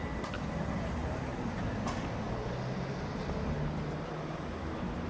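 Street traffic, with a large vehicle's engine running close by and two short clicks, about half a second and two seconds in.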